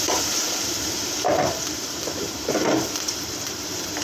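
A wooden spatula scraping and knocking against a black wok three times, about a second and a half apart, while chopped green bell peppers sizzle faintly in the oil.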